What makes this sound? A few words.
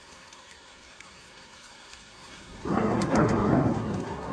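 thunder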